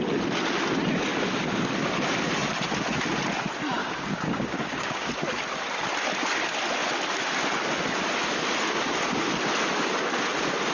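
Ocean waves washing and splashing against a balsa-log raft in a rough open sea, with wind buffeting the microphone.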